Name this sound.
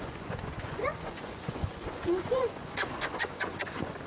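clicks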